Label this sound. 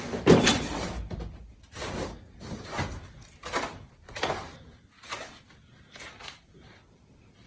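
footsteps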